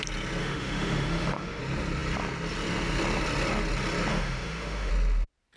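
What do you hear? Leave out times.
Gator-Tail GTR surface-drive mud motor running under load, its prop churning through mud and shallow water. The drone is steady.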